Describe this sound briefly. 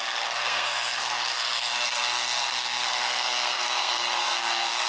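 Farmall tractor engine running hard at high throttle under the load of a pulling sled.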